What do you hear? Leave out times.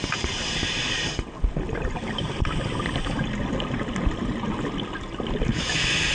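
Scuba diver breathing through a regulator underwater.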